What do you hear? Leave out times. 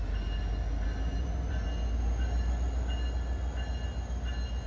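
Union Pacific diesel-electric locomotive leading a passenger train, rumbling past at low speed as it pulls into a station platform; the deep engine rumble grows louder as it draws alongside, with a thin high whine slowly rising in pitch.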